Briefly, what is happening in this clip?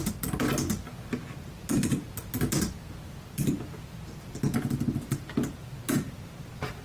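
Typing on the round keys of a Logitech K380 wireless keyboard, in short irregular bursts of clicks with pauses between.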